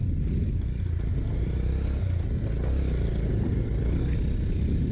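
Motorcycle running steadily as it is ridden along a rough dirt track, with a heavy low rumble of engine and wind noise on the microphone.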